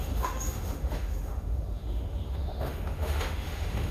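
A few faint, short strokes of a paintbrush dragging oil paint across a stretched canvas, over a low steady hum.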